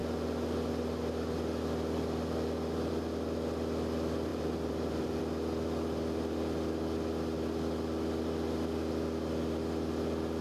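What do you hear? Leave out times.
Cessna 172's piston engine and propeller droning steadily in flight, heard from inside the cabin. The pitch and level hold even, with no change in power.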